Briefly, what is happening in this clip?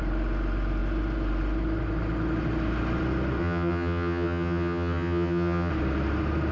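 Case CS150 tractor's diesel engine running steadily under load while pulling a power harrow and seed drill combination through the field.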